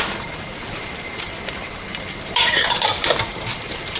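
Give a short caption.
Metal ladle and glass jar knocking against a stainless steel bowl while hot blackcurrant jam is ladled into jars.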